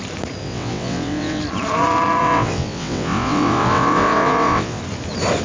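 Cows mooing in a grazing herd: two drawn-out calls, the second longer than the first. A sharp click about half a second in is the loudest moment.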